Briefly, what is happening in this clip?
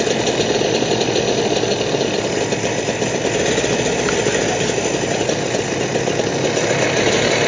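Rotax two-stroke kart engines running at low revs with a steady buzz.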